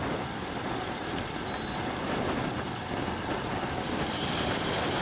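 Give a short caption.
Steady rush of wind buffeting a bike-mounted GoPro Hero 9's microphone, mixed with road bike tyres rolling on asphalt at speed.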